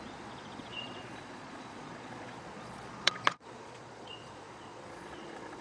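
Outdoor park ambience: faint steady background noise with a few short, high bird chirps, and a single brief sharp sound about three seconds in, just before the sound cuts out for an instant.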